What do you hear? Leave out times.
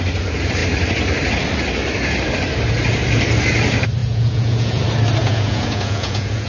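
Pakistan Railways diesel locomotive and its passenger coaches passing at speed: a steady low engine hum under the rushing, rumbling noise of the train on the rails.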